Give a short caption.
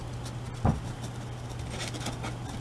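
Light knocks of objects being picked up and set down on a table: a red plastic cup and a foam model tower handled by hand.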